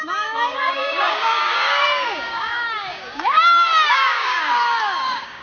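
A group of high-pitched voices cheering and shouting encouragement at once, overlapping calls that swell and stay loud, peaking a little under three and a half seconds in.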